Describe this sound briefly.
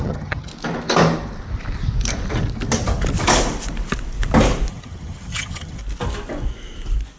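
Tree climber working up a eucalyptus trunk: irregular knocks and scrapes of boots, gloves and gear against the bark, with climbing hardware jangling, over a low rumble on the helmet microphone.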